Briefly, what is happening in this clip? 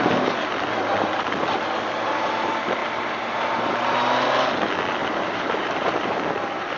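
BMW K1200R Sport's inline-four engine on the move, rising in pitch several times as it accelerates, under a steady wash of wind and rain noise.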